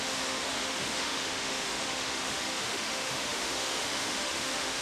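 Steady factory machinery noise: a continuous even rush with a faint low hum, from the running plant and the rotating cooling table where warm peppermint sugar mass is being kneaded.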